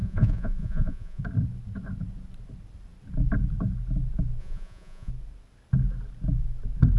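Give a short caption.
Irregular bumps, knocks and low rumbles on a plastic fishing kayak's hull and deck as gear and a landed mahimahi are handled aboard, with scattered sharp clicks.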